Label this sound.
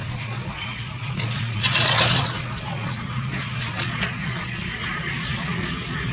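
chirps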